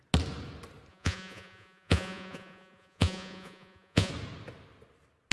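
Six single thuds about a second apart, each ringing out with a long echo, like a basketball bounced slowly on a hard court in a large empty hall.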